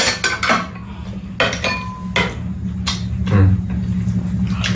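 Spoons and chopsticks clinking and scraping against ceramic bowls at a meal: about seven separate clinks, one ringing briefly about two seconds in, over a low steady hum.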